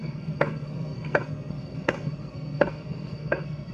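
Sany mini excavator's diesel engine running steadily, with six sharp, evenly spaced clicks about three-quarters of a second apart standing out loudest over it.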